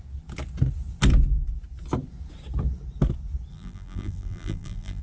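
Clicks and knocks from pliers, a screwdriver and a Daihatsu Hijet's black accelerator pedal assembly being prised loose and handled. The loudest is a sharp knock about a second in.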